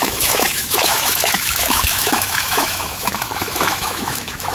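A dog wading through shallow water, its legs splashing and sloshing in quick, irregular slaps.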